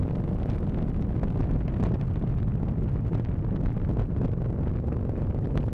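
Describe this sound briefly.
Loud, steady wind rush on the microphone of a moving vehicle, with engine and road noise underneath.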